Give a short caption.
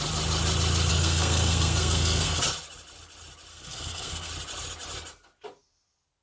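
A classic Mini's A-series four-cylinder engine firing for the first time after a rebuild.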